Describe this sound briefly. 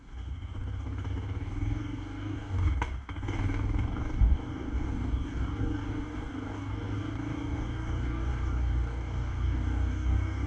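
ATV engine running as the quad is ridden, a low, steady engine note.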